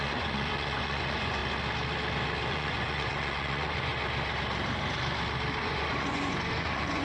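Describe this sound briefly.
Massey Ferguson 1736 compact tractor's diesel engine idling steadily while the Fisher plow blade is swung from side to side.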